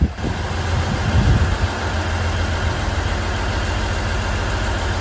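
KiHa 110 series diesel railcar idling at the platform: a steady low engine hum.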